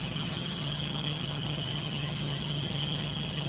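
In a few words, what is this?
insects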